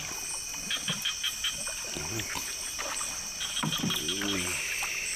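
Night ambience at the side of a wooden boat on the water: a steady high insect chorus, with light knocks and water sounds from a swimmer handing a speared fish up over the gunwale, and a brief murmured voice about four seconds in.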